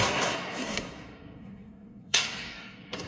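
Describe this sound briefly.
Cordless power driver running in bursts on the skid plate bolts, loosening the side skids so they can be pulled down.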